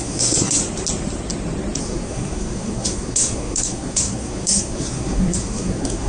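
Flat glass pebbles clicking against one another as they are pushed and regrouped by hand: a dozen or so faint, sharp clicks at uneven intervals, some in quick pairs.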